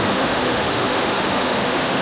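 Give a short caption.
Zinser 668 simplex (roving frame) and the surrounding spinning-mill machinery running: a loud, steady, rushing noise with a low hum underneath.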